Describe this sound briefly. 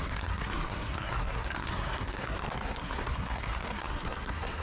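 Steady rain falling, a dense patter of drops, over a low rumble that swells now and then.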